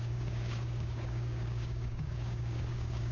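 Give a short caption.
Steady low hum under a faint hiss, with a few faint clicks.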